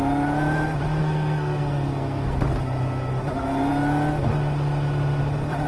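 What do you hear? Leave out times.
Suzuki GSR 750's inline-four engine running under way, its pitch rising and falling as the rider rolls off and accelerates through the bends.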